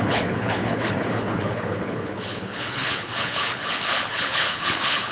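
Rhythmic back-and-forth scraping strokes on wood, about three a second, starting about halfway through: hand sanding or sawing during carpentry on a wooden cupboard.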